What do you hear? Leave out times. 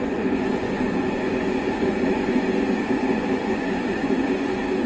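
Passenger train running steadily between stations, heard from its rear coach: a continuous rumble of wheels on rail with a steady hum, without separate knocks.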